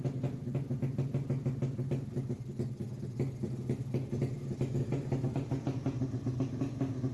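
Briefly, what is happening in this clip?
200cc engine-swapped small motorcycle running at a steady idle, its exhaust pulsing evenly with no revving.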